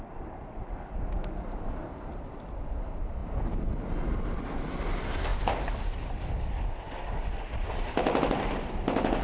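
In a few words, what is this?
gunfire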